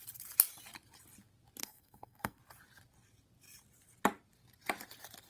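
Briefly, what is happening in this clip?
A plastic surprise capsule and its wrappers being handled and opened: irregular crinkling and tearing of thin plastic and paper, with sharp clicks and knocks of the hard plastic capsule halves.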